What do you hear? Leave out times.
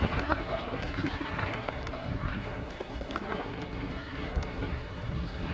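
Mountain bike being ridden along a dirt trail: wind on the microphone and steady rumble from the tyres and frame, with frequent small rattles and knocks from the bumpy ground.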